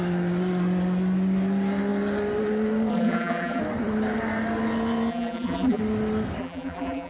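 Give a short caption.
Engines of two circuit racing cars, a 1996 Renault Laguna BTCC touring car and a BMW E30 Group H hillclimb car, running at racing pace.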